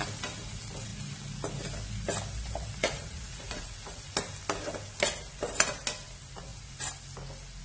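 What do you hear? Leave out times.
Metal spatula scraping and knocking against a non-stick frying pan, with irregular sharp clicks, as chopped tomato and onion masala is stirred. Under it is a steady sizzle of the masala frying.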